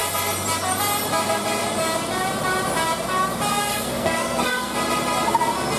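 Vehicle horns tooting in short notes of changing pitch over a steady low engine hum from passing traffic.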